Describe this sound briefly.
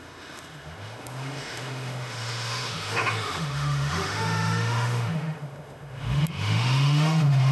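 Old Jeep Cherokee's engine revving up and down again and again as it spins its wheels in snow.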